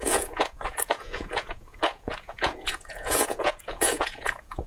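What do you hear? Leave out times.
A person eating close to the microphone: chewing and biting, a dense run of quick clicks and crunches.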